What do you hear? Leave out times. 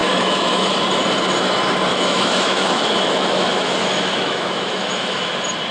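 Embraer Legacy 600 business jet taxiing past, its two rear-mounted Rolls-Royce AE 3007 turbofans running at taxi power.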